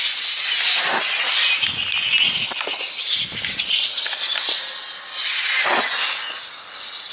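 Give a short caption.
Radio-controlled dynamic-soaring gliders making repeated fast passes.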